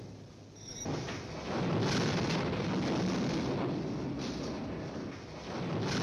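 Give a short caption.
Dumped oil shale rumbling and clattering as it pours down into a hopper. A few sharp knocks come first.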